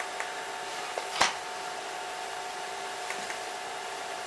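Steady room hum with several constant tones under it, and a single sharp click about one and a half seconds in.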